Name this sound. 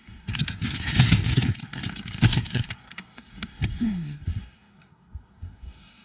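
plastic bag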